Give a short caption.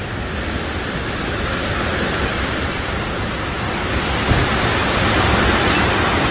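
Summer storm.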